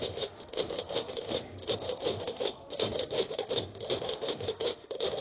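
Gomeran chácaras, large wooden castanets, clattering in a fast, steady rhythm of about seven or eight clicks a second, over the beat of tambores, goatskin drums struck with a stick, as a procession group plays together.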